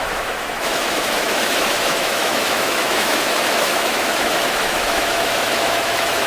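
Water rushing and splashing in the wake of an aluminium jon boat running at full throttle, over the steady whine of a Newport Vessels NT300 electric outboard. About a second before the end, the whine gets much louder and a low hum joins it.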